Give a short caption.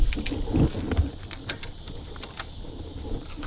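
Clicks, knocks and rattles of fishing tackle being handled on a boat: a baitcasting reel, rod and lure clattering.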